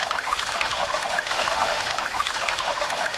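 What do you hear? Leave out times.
Thin streams of water pouring into a leaking jar and dribbling out of it, a steady, unbroken trickle and splash.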